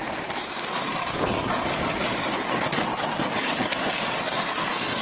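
Snowboard sliding and scraping over hard, icy snow while riding downhill: a loud, steady hiss.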